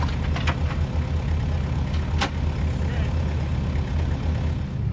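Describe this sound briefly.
A vehicle engine idles steadily, a low even rumble.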